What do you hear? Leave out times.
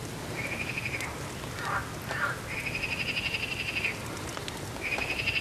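Frogs calling.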